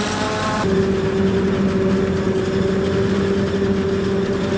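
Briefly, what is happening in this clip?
Heavy diesel engines of a maize forage harvester and its tractors running steadily, a loud low hum with overtones.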